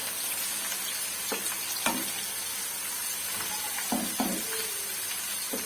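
Sliced onions sizzling in hot oil in a nonstick wok as they brown, stirred with a wooden spatula that knocks against the pan five times.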